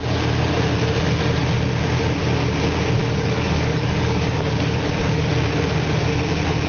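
2002 Chevy Silverado's engine running steadily, heard close under the open hood, cutting in abruptly a moment in.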